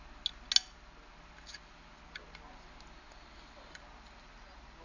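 A few faint clicks and taps of small parts being handled as a split-disc PAS magnet ring is fitted over the bolts of a bicycle chainring, the clearest two about half a second in, over a low steady hum.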